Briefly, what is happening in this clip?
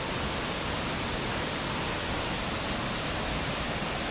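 Waterfall rushing: a loud, steady, unbroken rush of falling water.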